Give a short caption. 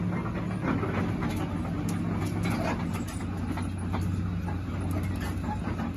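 Caterpillar 320B excavator's diesel engine running steadily at idle.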